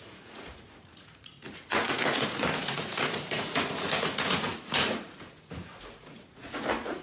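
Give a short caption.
A tape-wrapped cardboard shipping box being cut and ripped open by hand with a small blade.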